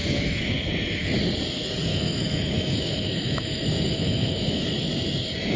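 Zipline pulley trolley running fast along a steel cable: a steady high whir over a heavy rush of wind on the microphone.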